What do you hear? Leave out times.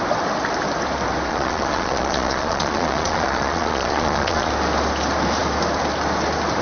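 Steady rain falling on a puddle and wet ground.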